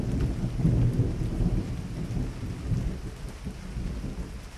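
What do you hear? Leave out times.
Thunderstorm: steady rain hissing throughout while a low thunder rumble slowly dies away.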